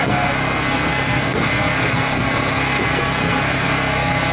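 An engine running steadily at idle, a constant hum, with a few light knocks in the first second and a half.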